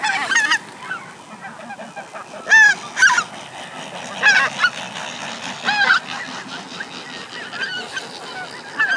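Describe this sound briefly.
A flock of greater white-fronted geese calling.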